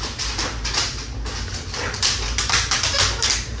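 A dog's claws clicking and tapping on a hardwood floor as it runs to fetch a toy, in quick, irregular clicks.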